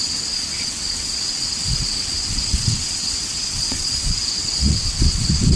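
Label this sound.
wind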